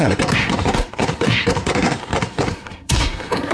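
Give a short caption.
A rapid, irregular run of sharp crackling bangs, like a burst of gunfire.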